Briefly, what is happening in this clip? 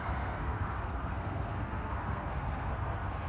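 Steady outdoor background noise: a continuous rumble and hiss with no distinct events.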